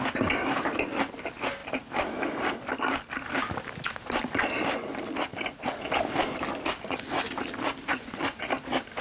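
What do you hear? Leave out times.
Close-miked chewing of steak: a dense run of wet, irregular clicking and smacking mouth sounds.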